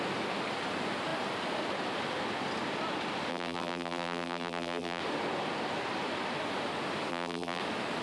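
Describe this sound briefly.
Blast furnace tap hole blowing flame and sparks during a cast: a loud, steady rush of noise that does not let up.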